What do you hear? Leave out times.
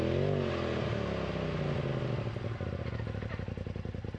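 Polaris RZR Turbo's turbocharged twin-cylinder engine running through a Trinity Racing Stage 5 dual exhaust with only spark arresters and no quiet cores.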